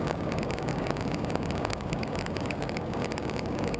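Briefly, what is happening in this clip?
Airbus A320 cabin noise on final approach.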